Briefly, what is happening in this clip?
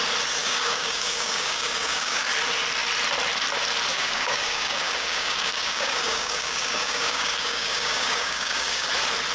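Spicy chicken, rice cakes and cabbage sizzling in a cast-iron pan, with light scrapes and knocks from a wooden spatula stirring them.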